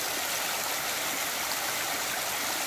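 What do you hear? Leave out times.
Shallow rocky stream flowing over cobbles and small drops between stones, a steady, even rush of water.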